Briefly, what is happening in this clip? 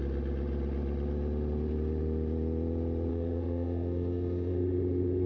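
Motorcycle engine running while riding.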